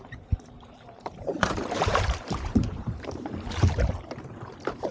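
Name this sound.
kayak paddle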